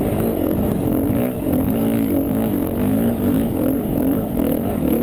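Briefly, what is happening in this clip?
KTM 350 EXC-F dirt bike's single-cylinder four-stroke engine running hard on an uphill trail, its pitch rising and falling continually as the throttle opens and closes.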